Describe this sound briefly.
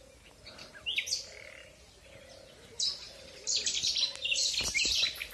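A small songbird twittering.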